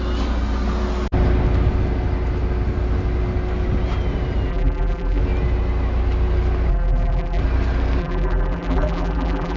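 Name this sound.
ambience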